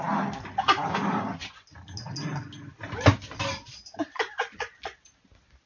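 Dogs growling in play while tugging a stuffed toy, with a sharp knock midway, then a quick run of short, high yips.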